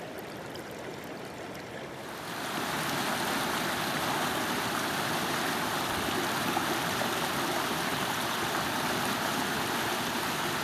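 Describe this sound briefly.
River water rushing over boulders in rapids, a steady, even rush.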